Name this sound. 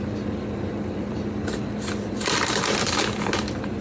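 plastic bag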